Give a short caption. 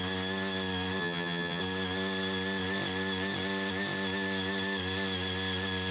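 Small engine of a CY80 mini power tiller running steadily under load while its six rotary tines till dry soil, with a steady high whine over the engine note.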